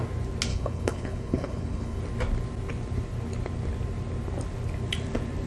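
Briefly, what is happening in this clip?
Close-miked, wet, squishy eating and food-handling sounds as ketchup-covered fried snack pieces are picked up and brought to the mouth.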